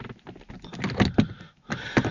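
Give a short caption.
Torx screwdriver working the screw of a car sun visor's plastic mounting bracket: irregular small clicks, knocks and scrapes of the driver and trim.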